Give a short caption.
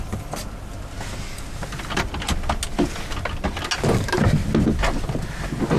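Rustling and handling of a nylon sleeping bag and its stuff sack, with straps being pulled and a few sharp knocks.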